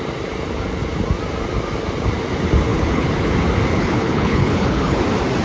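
Ocean surf breaking and washing up the sand in a steady rush, with wind buffeting the microphone. The noise grows a little louder about two and a half seconds in.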